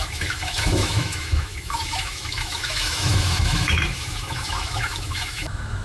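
Water running and splashing, as from a kitchen tap, with a few knocks about a second and four seconds in. It cuts off suddenly shortly before the end.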